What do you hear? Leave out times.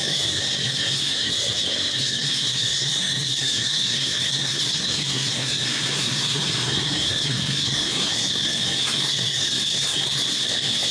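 Steady high-pitched drone of an insect chorus.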